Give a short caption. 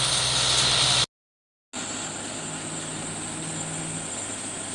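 Diesel engine of a 140-tonne railway breakdown crane running steadily.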